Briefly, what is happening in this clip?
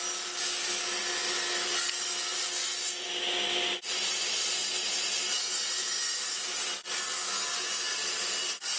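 Table saw running with a steady whine while its blade cuts strips of wood fed through a miter sled. The sound is broken by several sudden short drops.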